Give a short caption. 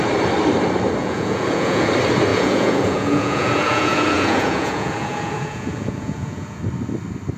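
Koleje Dolnośląskie 36WEh electric multiple unit pulling out of the station: its traction drive whines, rising steadily in pitch as it accelerates.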